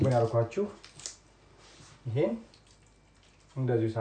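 A man speaking in short phrases, with pauses between them.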